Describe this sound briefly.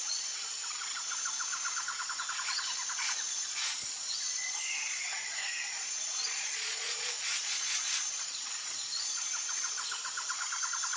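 Birds singing.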